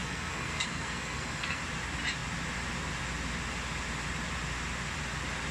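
Three light clinks of a metal spoon against a ceramic plate, about a half, one and a half and two seconds in, over a steady background hiss.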